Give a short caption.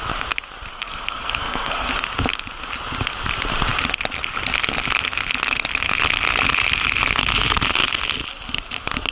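Artificial rain pouring down onto water, with many close drops spattering.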